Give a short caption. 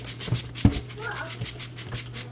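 A trigger spray bottle of cleaner spritzing over a stainless steel sink in a quick run of short hisses.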